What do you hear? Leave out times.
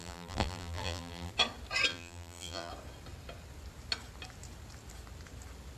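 Cat licking a ceramic plate and a steel fork.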